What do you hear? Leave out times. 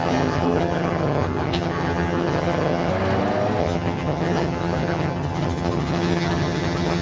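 Rally car engine heard from inside the cabin, idling steadily.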